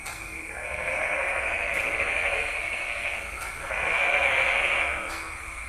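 A chorus of frogs calling together, a dense pulsing din that swells and dies away in waves, loudest a little past the middle and dipping near the end.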